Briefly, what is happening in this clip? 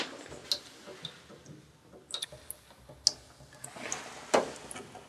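Scattered light clicks and taps at uneven intervals, about a dozen in all, over a low background.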